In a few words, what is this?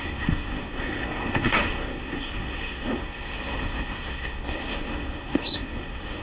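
pipe inspection camera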